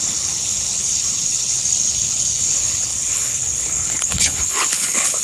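Outdoor ambience with a steady high hiss throughout, broken by a short cluster of thumps and rustles about four seconds in, followed by a few fainter clicks, as a stick is thrown and dogs run off across grass.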